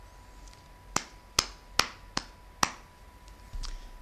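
Five sharp clicks in an even rhythm, about two a second, over a steady faint background hum with a thin constant tone.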